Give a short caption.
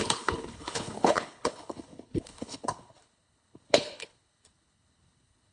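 Hard plastic container being handled.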